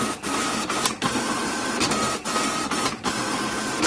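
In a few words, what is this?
printer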